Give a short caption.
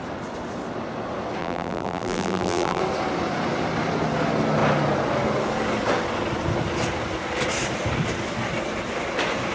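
Construction-site noise.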